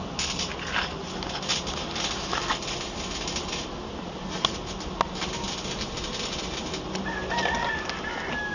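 A rooster crowing once, a single long call about three-quarters of the way through, over irregular crackling and clicking noise.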